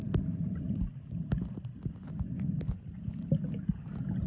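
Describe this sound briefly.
Muffled low rumble and sloshing of water moving around a camera held just under the sea surface, swelling and fading, with scattered small clicks and knocks.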